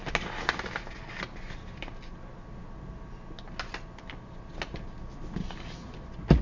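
A sheet of origami paper rustling and crinkling as it is folded by hand and creased flat against a tabletop, with scattered crisp ticks. A single sharper knock comes near the end.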